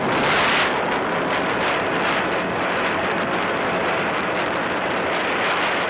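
Electric motor and propeller of a Volantex Sport Cub 500 RC plane, cutting in suddenly just after the start and then running steadily at high throttle for the takeoff, heard from a camera on the plane with wind rushing over its microphone.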